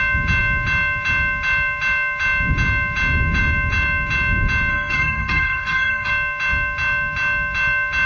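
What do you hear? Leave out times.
Railway level-crossing warning bell ringing in quick, even strokes, a set of steady ringing tones pulsing throughout.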